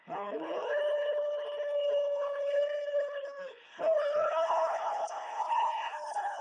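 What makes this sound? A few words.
dog howl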